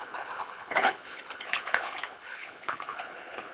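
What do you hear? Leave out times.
Light clicks and knocks of a 1/10-scale RC truggy's plastic chassis being handled and moved over a wooden floor.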